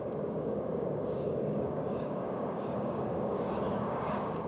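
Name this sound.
rushing noise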